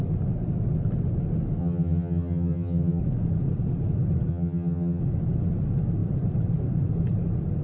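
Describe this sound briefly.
Steady cabin noise of a jet airliner cruising at 35,000 feet: an even, unbroken rush of engine and airflow noise, heaviest in the low range.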